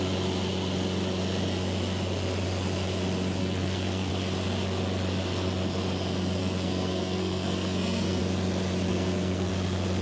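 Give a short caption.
Propeller aircraft's engine and propeller droning steadily in flight.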